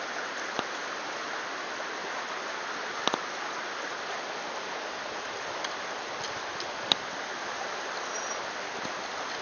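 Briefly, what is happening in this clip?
Shallow creek water running over rocks in a riffle, a steady rushing flow.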